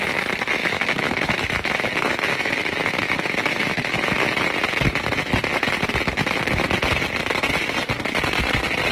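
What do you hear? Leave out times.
Fireworks and firecrackers going off without a break: a dense, loud crackling and popping with many sharp cracks.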